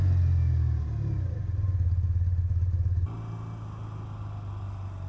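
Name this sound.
motorcycle engine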